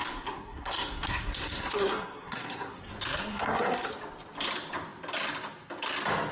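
Hand ratchet wrench clicking in repeated short strokes as bolts are run off the tractor's step bracket, with a few louder metal knocks among them.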